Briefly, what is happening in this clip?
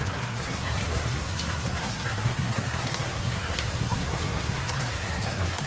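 Steady rain falling, its patter even throughout.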